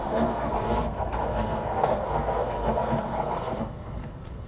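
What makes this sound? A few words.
pencil sharpener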